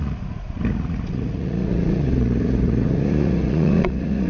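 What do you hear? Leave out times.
KTM 950 Super Enduro's V-twin engine revving up and down as the bike climbs over rock, with a few sharp knocks and clatter from the tyres and chassis on the stones.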